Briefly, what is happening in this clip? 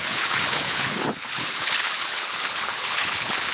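Wind buffeting the microphone in uneven low gusts over a steady hiss, the sound of cross-country skis gliding along groomed snow tracks.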